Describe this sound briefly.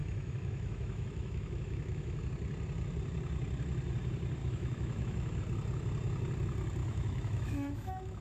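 Class 37 diesel locomotives with English Electric V12 engines passing at close range under power.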